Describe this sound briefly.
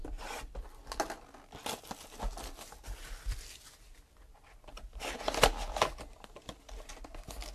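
Wrapper plastic and foil trading-card packs crinkling and tearing while a football card hobby box is unwrapped and opened and its packs are pulled out.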